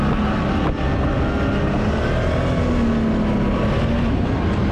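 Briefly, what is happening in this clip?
CFMoto X8 ATV's 800 cc V-twin engine running under way, heard from the rider's seat, its pitch rising and falling with the throttle.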